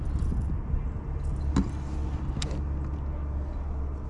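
A landed bass being handled in a mesh landing net in a kayak: a few sharp clicks and knocks, with a quick clatter of small clicks near the end, over a steady low rumble.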